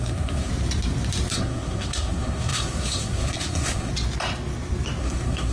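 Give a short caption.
Macaw's beak making a scatter of short, sharp clicks and crunches at irregular intervals.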